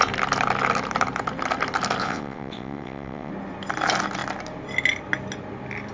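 Raw peanuts poured from a steel bowl into a glass bowl of batter, rattling and clattering for about two and a half seconds. A shorter rattle follows about three and a half seconds in as the last ones are tipped out, then a few clinks.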